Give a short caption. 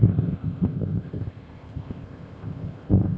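Twin-engine piston airplane taxiing, its propeller engines running with a steady drone that slowly fades as it moves away.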